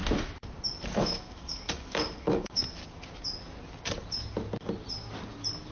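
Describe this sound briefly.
Rabbit nibbling a lettuce leaf: irregular crunchy chewing and crinkling of the leaf.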